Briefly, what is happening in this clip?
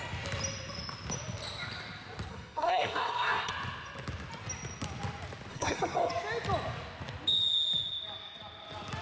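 Gym noise during a basketball game: indistinct shouts from players and spectators, with a ball dribbling and sneakers squeaking on the hardwood, echoing in the large hall.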